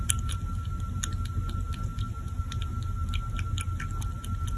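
Kitten suckling milk from a feeding bottle: faint, irregular wet clicks and smacks of its mouth working the teat.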